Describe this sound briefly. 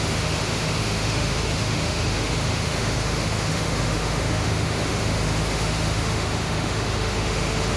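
Steady rush of water and sand slurry gushing from pipes into a barge's sand hold and splashing across the wet sand, over a steady low engine hum.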